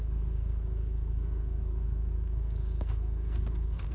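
Steady low rumble of a car's engine and tyres heard from inside the cabin while driving slowly in traffic, with a faint steady hum above it.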